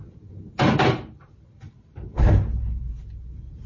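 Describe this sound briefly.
Metal spoon clinking and scraping on a ceramic plate as beans and yogurt are served onto it.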